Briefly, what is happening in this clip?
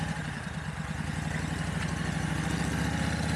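Motorcycle engine running at low speed, heard through a microphone inside the rider's helmet.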